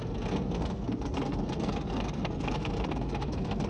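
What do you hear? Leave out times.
Wickerman wooden roller coaster train running along its wooden track.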